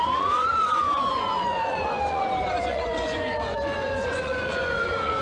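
Siren wailing in a slow rise and fall: it climbs for about a second, sinks slowly for about four, then starts climbing again near the end, over a steady tone.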